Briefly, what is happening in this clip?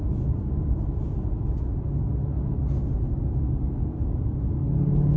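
2009 Maserati Quattroporte's V8 engine and road noise heard from inside the cabin while driving, a steady low drone.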